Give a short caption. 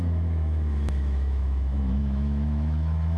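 Enduro race car's engine heard from inside its stripped, caged cabin, running loud under racing load.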